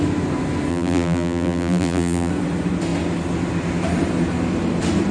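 A steady low machine hum with two droning tones and a constant hiss above them, running evenly without change.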